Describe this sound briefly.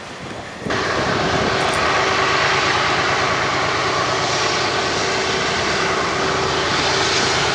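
Freight trains on the mainline.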